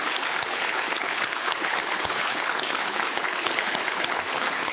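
Steady, sustained applause from a large audience of schoolchildren and adults: many hands clapping at once, dense and continuous.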